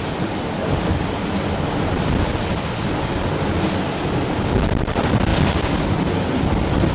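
Steady rush of sea water and wind along the hull of an IMOCA 60 racing yacht under way, heard from inside the cabin. A faint knock comes about five seconds in.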